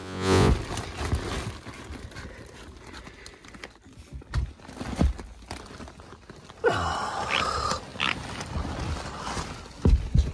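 Footsteps and knocks on plywood attic decking, with a cluster of thuds near the end. A short rasping, grunt-like noise comes about six and a half seconds in.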